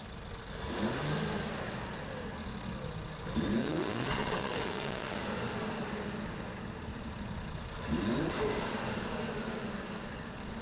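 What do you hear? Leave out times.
Infiniti Q50 Red Sport 400's twin-turbo V6 with AMS lower downpipes, idling.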